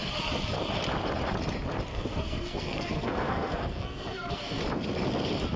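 Steady wind rumble on a handlebar-mounted GoPro HERO3 camera as a BMX bike rolls along, with faint voices in the background.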